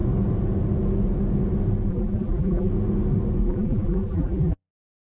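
Mercedes-AMG A35's turbocharged 2.0-litre four-cylinder at full throttle at high revs in fifth gear near 200 km/h, a steady, nearly flat engine note with road rumble. It cuts off abruptly about four seconds in, followed by silence.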